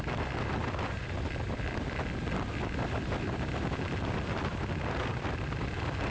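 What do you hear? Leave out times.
Motorcycle running at road speed, heard from the rider's seat, with steady wind rush on the microphone over the engine.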